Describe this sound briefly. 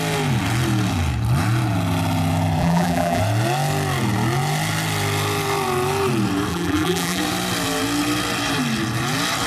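Mud bog truck engine revving hard, its revs swinging up and down over and over.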